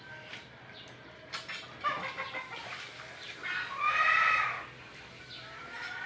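Chickens calling in the background: a short falling call about two seconds in and a louder drawn-out call about four seconds in. Under them, faint scraping and light knocks of hands rubbing hair off a goat carcass.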